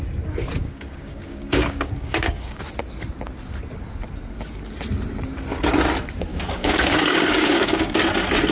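Handling noise: two sharp knocks early on, a couple of seconds of rustling, then one loud thump near the end.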